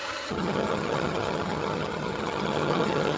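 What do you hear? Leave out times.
Metal lathe cutting a steel axle end, the tool scraping over a steady motor hum, changing abruptly a few times.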